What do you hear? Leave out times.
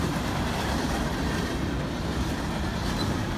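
Covered grain hopper cars of a freight train rolling past close by: a loud, steady rumble with the clickety-clack of wheels over the rail joints.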